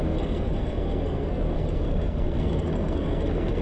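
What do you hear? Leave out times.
Motorbike engine running steadily while riding along a road, mixed with a steady rush of wind on the microphone.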